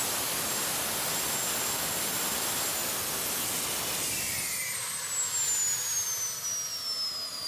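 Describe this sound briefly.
DIY gas turbine jet engine on a go-kart running at full power, reaching 3.5 bar of boost: a loud roar with a steady high whine.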